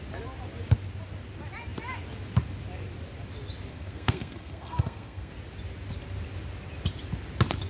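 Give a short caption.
Volleyball being hit back and forth by players' forearms and hands.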